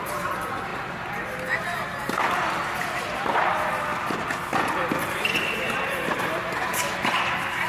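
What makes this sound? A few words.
tennis ball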